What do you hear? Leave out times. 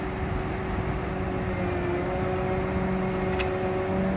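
Diesel engine of a Freightliner M2 bucket truck running to drive the Altec boom's hydraulics.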